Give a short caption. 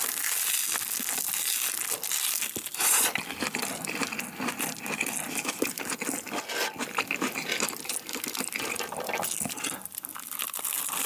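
Close-miked crunchy biting and chewing of toasted bread with sausage and spicy stir-fried ramen.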